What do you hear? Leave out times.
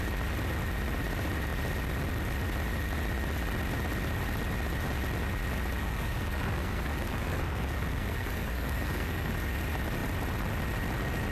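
Helicopter in steady flight: an even, loud engine-and-rotor noise with a constant high whine above it.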